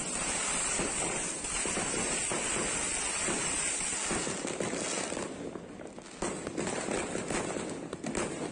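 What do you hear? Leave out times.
Fireworks going off: dense crackling and popping of bursting shells.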